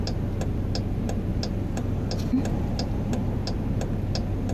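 Car turn-signal indicator clicking steadily, about three clicks a second in alternating tick and tock, over the low hum of the idling car in the cabin. One brief low thump about halfway through.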